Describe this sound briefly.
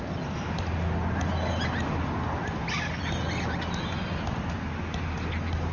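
Soft, repeated taps of a ball being juggled, over outdoor background noise with birds calling.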